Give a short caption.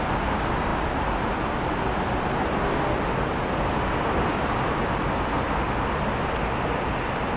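Steady roar of airport noise, jet engines blending with distant traffic rumble.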